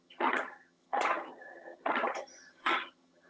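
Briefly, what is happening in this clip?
Footsteps in spiked epoxy shoes on a freshly coated floor.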